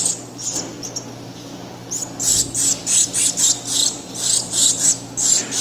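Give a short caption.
Shiny cowbird nestling begging while being fed formula through a syringe and tube.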